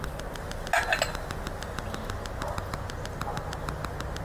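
Ribs being sauced with a basting brush from a metal sauce cup: one sharp clink about a second in, then faint light dabbing and small ticks over a low steady hum.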